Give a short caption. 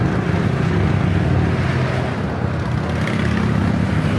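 A steady stream of motorcycles riding past one after another, their engines running in an unbroken mix whose pitch rises and falls as each bike goes by.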